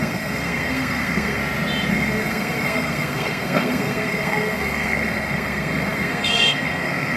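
Excavators working at a distance: a steady engine drone under a constant high whine, broken by a few short high beeps, the two loudest near the end.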